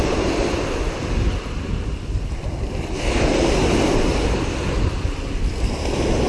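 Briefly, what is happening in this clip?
Wind gusting over the microphone on top of the wash of small waves on the shore, a steady rushing noise with a deep rumble that swells louder in gusts a few times.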